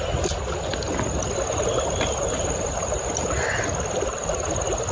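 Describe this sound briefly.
Outdoor nature ambience: a steady high insect drone over the faint rush of running water, with a few sharp clicks.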